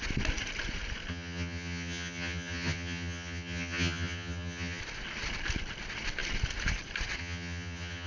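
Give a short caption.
Mountain bike riding down rocky singletrack: tyres crunching over loose stones and the bike rattling over bumps.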